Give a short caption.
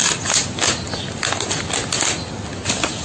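A small packet crinkling as it is handled, torn open and shaken out.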